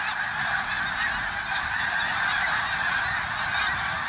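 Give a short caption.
A large flock of wild geese in flight, many birds honking at once in a dense, continuous chorus that slowly grows fainter.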